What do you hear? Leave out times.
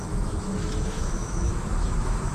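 An insect calling outdoors.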